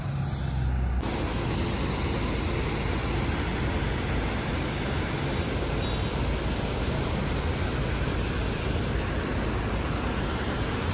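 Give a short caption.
Car on a rough unpaved mountain road.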